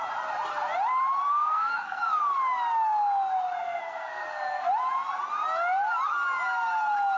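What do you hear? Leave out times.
Several emergency-vehicle sirens sounding together.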